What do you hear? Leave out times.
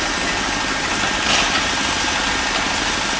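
Hydraulic excavators' diesel engines running steadily, heard from a distance.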